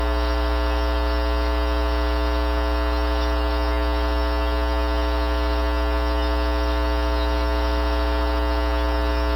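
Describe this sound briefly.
Steady electrical mains hum made of several fixed tones, unchanging, with no other sound.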